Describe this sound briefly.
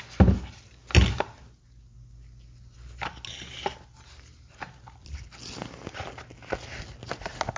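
Irregular knocks, clicks and rustling from parts and tools being handled.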